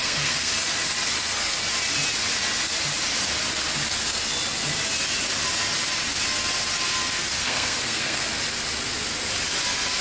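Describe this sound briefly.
Robotic MIG welding torch arc crackling and hissing steadily as it lays a weld bead on steel.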